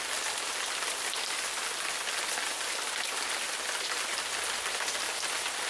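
Steady rain falling, an even hiss with a few louder drips.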